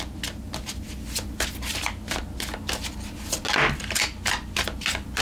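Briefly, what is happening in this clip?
A deck of tarot cards being shuffled overhand, hand to hand.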